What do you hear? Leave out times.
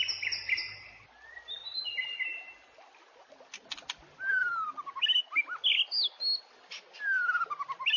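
White-rumped shama (murai batu) singing.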